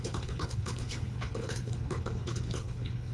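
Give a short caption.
Typing on a MacBook laptop keyboard: irregular runs of quick key clicks.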